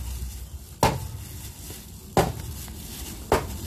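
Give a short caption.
Claw hammer striking fresh cacao pods on a wooden chopping board to crack them open.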